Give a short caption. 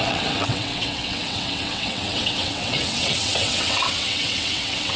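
Stir-frying in a wok over a gas wok burner: a steady burner hiss with food sizzling, and a metal spatula scraping and knocking against the wok a few times.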